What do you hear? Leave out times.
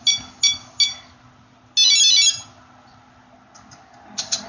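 Cyclic servos of an RC helicopter pulsating on their own, each pulse a short high-pitched servo whine.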